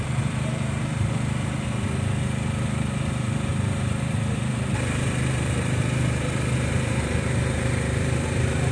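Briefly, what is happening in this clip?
A small engine running steadily, a continuous low drone with a pitched hum.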